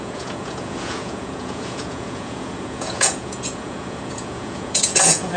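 Light metallic clinks and clicks as metal items are handled at an industrial sewing machine: a single sharp click about three seconds in, then a louder cluster of clicks near the end.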